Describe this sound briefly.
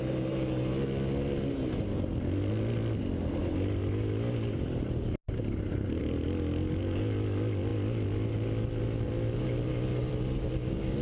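Yamaha Raptor 250 quad's single-cylinder four-stroke engine running under way, its pitch rising and falling as the rider speeds up and eases off.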